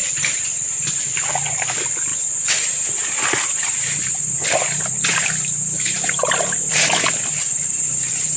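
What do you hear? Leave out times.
A hand working in a small muddy, water-filled hole among dead leaves: irregular squelches, sloshes and leaf rustles. Over them runs a steady high drone of insects.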